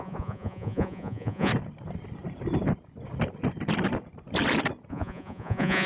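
Wind buffeting the microphone in irregular gusts, over the 50 cc two-stroke engine of a Honda Dio scooter running at its top speed of about 60 km/h.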